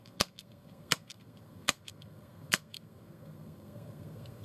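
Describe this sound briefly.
Airsoft pistol firing single shots one after another, each a sharp crack.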